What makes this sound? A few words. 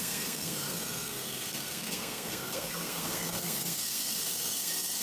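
car wash dryer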